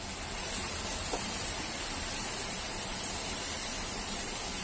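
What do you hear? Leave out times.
Chopped vegetables sizzling steadily as they fry in an iron kadai.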